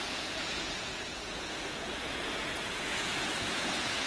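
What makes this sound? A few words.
waves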